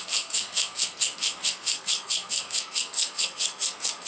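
Steel wire brush scrubbed back and forth over a copper-nickel Soviet coin, a fast, even scratching at about seven strokes a second. The scrubbing helps strip the green oxide loosened by electrolysis.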